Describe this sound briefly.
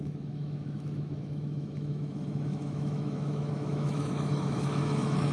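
A CC 203 diesel-electric locomotive hauling four coaches approaches and passes.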